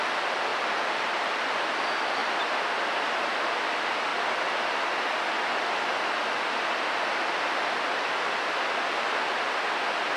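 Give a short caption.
Steady, even hiss of background noise that does not change in level or pitch.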